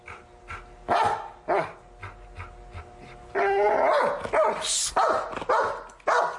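Adult Labrador retriever barking excitedly: a few single barks, a steady whine through the first half, then a quick run of barks in the second half.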